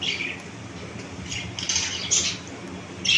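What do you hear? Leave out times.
A small group of pet finches chirping and calling in short, high notes.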